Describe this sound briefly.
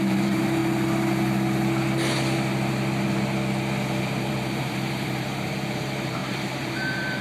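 JCB 135 skid steer's diesel engine running steadily, growing fainter as the machine moves away.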